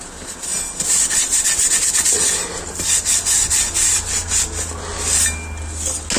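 Cloth wiping over a small steel spade blade in quick, repeated rubbing strokes, with one sharp knock near the end.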